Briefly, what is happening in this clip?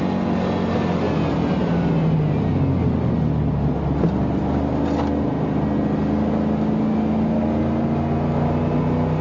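1989 Pontiac Firebird Trans Am engine heard from inside the car at track speed.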